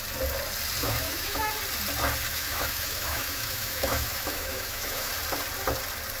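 Onion-garlic and tomato masala sizzling in oil in a non-stick pan, with a spatula stirring and scraping through the thick paste in irregular strokes, about one every half-second to second. The tomato paste has just been added and is frying into the masala.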